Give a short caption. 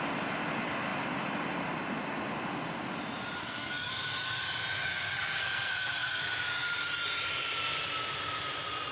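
Fokker 100's Rolls-Royce Tay turbofan engines running as the jet taxis, a steady jet whine over a low rumble.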